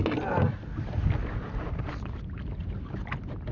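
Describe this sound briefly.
Wind buffeting the microphone and water moving around a small outrigger fishing boat, a steady low rumble with scattered light knocks.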